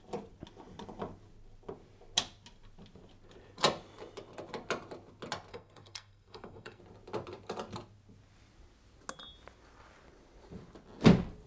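Screws being undone at the back of a tumble dryer's metal top panel: a scatter of small clicks, scrapes and knocks from the screwdriver, screws and hands, with a short metallic clink about nine seconds in. About eleven seconds in, a louder knock as the top panel is shifted to be lifted off.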